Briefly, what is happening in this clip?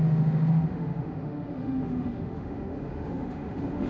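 KiHa 54 diesel railcar running, heard from inside the car: a steady low engine drone under power.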